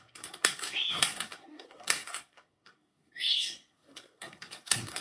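Handheld piezo gas lighter clicking again and again as it sparks at a gas stove burner. A pet parrot squawks briefly twice, about a second in and again past the middle.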